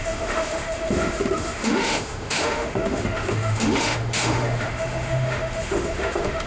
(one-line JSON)
{"title": "Sollefteå, Sverige - Deposit of beer cans and bottles", "date": "2012-07-18 19:41:00", "description": "On the World Listening Day of 2012 - 18th july 2012. From a soundwalk in Sollefteå, Sweden. Deposit of beer cans and bottles. Coop Konsum food shop in Sollefteå. WLD", "latitude": "63.17", "longitude": "17.28", "altitude": "24", "timezone": "Europe/Stockholm"}